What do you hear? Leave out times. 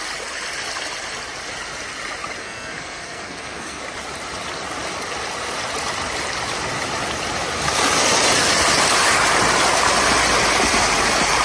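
Fast, shallow river rushing over stones, with a Suzuki Jimny fording it.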